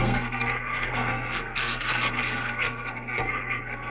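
Roulette ball rolling around the wooden ball track of a double-zero roulette wheel: a faint, steady scraping whir, with a low steady hum underneath.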